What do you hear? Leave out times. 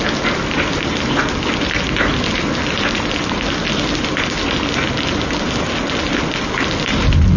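Steady rain falling, with many separate drops ticking.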